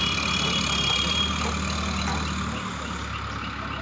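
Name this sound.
crane engine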